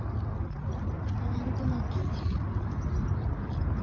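Steady low rumble of wind buffeting a phone microphone while riding a bike along a paved street.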